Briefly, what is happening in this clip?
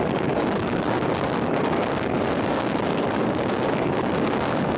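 Steady wind rush over the microphone at an open window of a moving train, mixed with the train's running noise.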